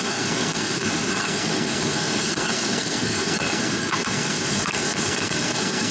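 Seasoned bracken fern sizzling steadily as it is stir-fried in a nonstick wok, with a few sharp clinks of a metal spoon against the pan as it is stirred.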